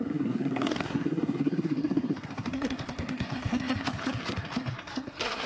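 Mini bike's small single-cylinder engine running at high revs. From about two seconds in, its firing slows, each beat further apart, as it winds down. A short metallic clatter comes near the end.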